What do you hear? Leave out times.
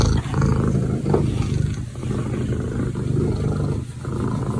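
Domestic cat purring steadily and faintly while being scratched on the head.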